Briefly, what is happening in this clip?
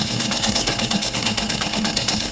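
Consew 282R-1 postbed needle-feed industrial sewing machine, driven by a 3/4 HP servo motor, stitching through a bag's lining: a fast, even clatter of needle and feed strokes over a steady motor hum.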